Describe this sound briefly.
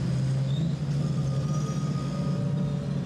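GT race car engines running at low revs as the cars move slowly past at pit-lane speed.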